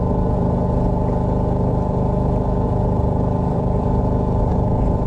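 Small fishing boat's engine running steadily at a constant speed, an even drone with an unchanging pitch.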